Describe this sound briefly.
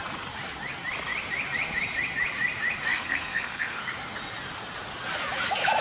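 Natural ambience of insects and birds.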